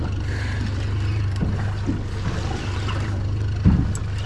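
Boat engine idling steadily under a hiss of wind and water, with a single knock about four seconds in.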